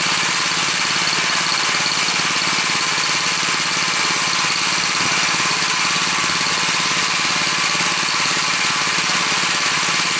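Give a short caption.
Weima WM 900 7 hp tiller engine running steadily at a constant speed.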